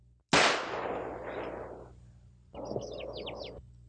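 A single gunshot about half a second in, with a long echoing decay. About three seconds in, birds chirp rapidly over a brief rush of noise.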